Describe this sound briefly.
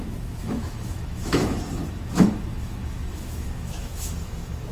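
Irregular metallic clicks and clunks from parts of an electric pipe threading machine being handled: the pipe cutter is lowered and set on a 3-inch steel pipe and the carriage is moved by hand.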